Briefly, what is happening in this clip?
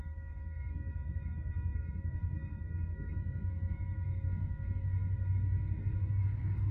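VIA Rail F40PH-2D diesel locomotive, powered by a 16-cylinder EMD 645 engine, approaching and passing with its passenger cars.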